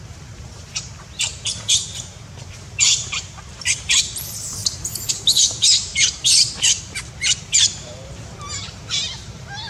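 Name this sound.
animal calls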